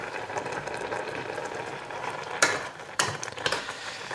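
Quinoa simmering in a pot of water and milk: a steady bubbling hiss. A spoon clicks sharply against the pot a few times, about two and a half seconds in and again near the end.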